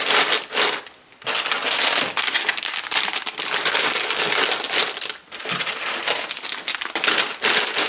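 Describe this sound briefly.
Plastic bags crinkling and rustling as bagged plastic runners of a Bandai Master Grade model kit are handled in their cardboard box, with light clicks and clatter of the plastic parts.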